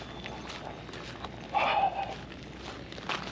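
Footsteps on gritty, icy pavement while walking, with a brief, louder rough sound about one and a half seconds in.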